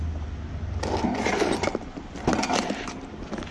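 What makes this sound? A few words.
sheet metal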